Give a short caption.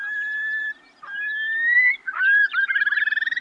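Long-billed curlews calling back and forth: a series of clear, rising whistled calls.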